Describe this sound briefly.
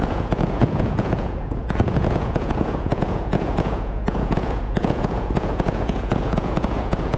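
Aerial fireworks going off in a dense, unbroken barrage of rapid bangs.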